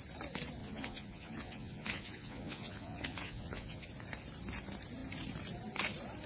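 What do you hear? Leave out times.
Steady, high-pitched chorus of insects, loud and unbroken, with scattered light clicks of footsteps and faint voices beneath it.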